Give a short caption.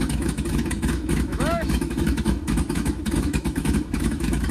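Freshly built 551 hp small-block Chevrolet stroker V8 in a sterndrive boat running on its first start-up, with a steady, choppy exhaust note. Cooling water sprays out of the sterndrive onto the concrete.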